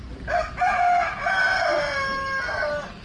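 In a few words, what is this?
rooster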